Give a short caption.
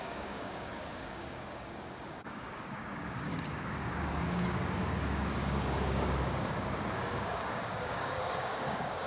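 Neoplan electric trolleybuses driving past in street traffic.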